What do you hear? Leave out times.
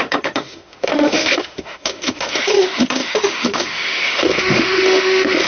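Ratchet spanner clicking in quick runs as a bolt is tightened.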